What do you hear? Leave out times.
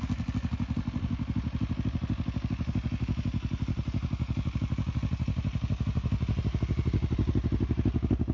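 Kawasaki ER-5's parallel-twin engine running through a Hawk aftermarket silencer with its baffle removed, giving a loud, open exhaust note.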